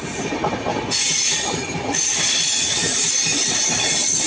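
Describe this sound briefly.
Passenger train running at speed, with steady rumble and rail clatter from the carriage.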